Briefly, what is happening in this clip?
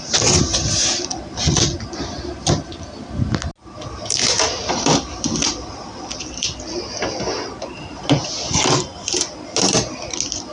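Irregular clicks and clacks, with occasional rustling and tearing, from a new printer and its paper and plastic being handled.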